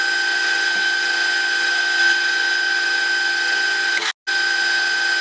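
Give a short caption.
CQ9332A bench lathe running at a steady speed, its motor and gear train giving a constant high whine.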